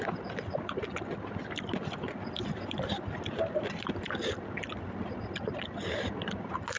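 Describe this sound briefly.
Mouth-close chewing and crunching of fuchka (pani puri), the crisp shells cracking with wet, sloshing mouth sounds from the tamarind water, as five are eaten in a row. Scattered small crackles.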